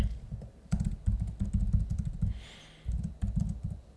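Typing on a computer keyboard: quick runs of keystrokes, with a short pause a little past halfway.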